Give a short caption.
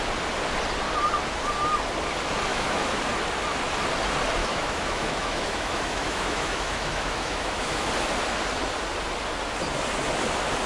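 Steady wash of sea waves on a shore, swelling and easing slowly.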